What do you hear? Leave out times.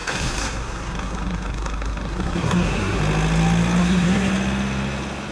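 A truck engine running, beginning with a clattery burst.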